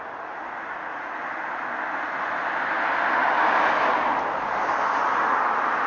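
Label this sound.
traffic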